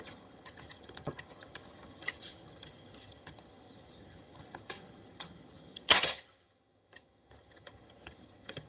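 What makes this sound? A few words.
nail gun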